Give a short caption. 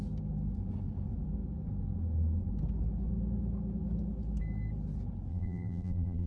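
Nissan Skyline R34 GT-T's turbocharged straight-six running at low speed, heard from inside the cabin as a steady low rumble.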